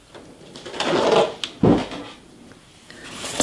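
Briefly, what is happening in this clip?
Packaging of a boxed RC excavator being opened by hand.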